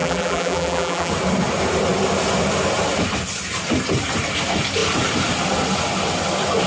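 Handheld shower head spraying a steady stream of water over a wet Alaskan Malamute's thick coat in a bathtub, a constant hiss of spray and splashing, with a couple of faint knocks about halfway through.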